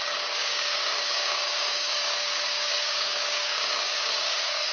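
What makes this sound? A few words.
belt sander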